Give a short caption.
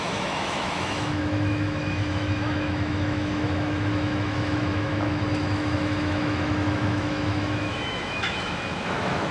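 Engine assembly line machinery noise: a few short, loud hissing bursts early on.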